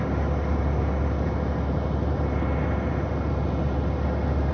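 Bus on the move: a steady, loud rumble of engine and road noise.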